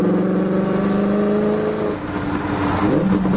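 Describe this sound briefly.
A 2013 Ford Mustang GT's 5.0 V8 heard from inside the cabin through BBK long-tube headers, an off-road X-pipe, a resonator delete and Borla S-Type mufflers. The engine revs up and eases off again and again as the car drives, with several sharp cracks along the way.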